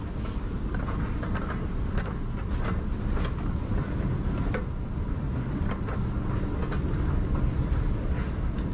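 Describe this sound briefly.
Moving walkway running in a tiled underground passage: a steady low mechanical rumble, with faint scattered clicks over it.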